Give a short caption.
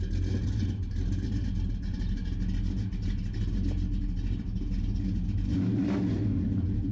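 The 1964 Chevelle's 355 small-block Chevy V8, breathing through Hedman headers, running with a deep steady exhaust rumble.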